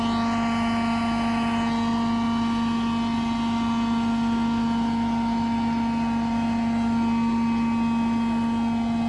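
Steady machine drone from a parked Boeing 737 and the ground support equipment still hooked up to it before pushback: one constant low hum with evenly spaced higher tones above it, unchanging throughout.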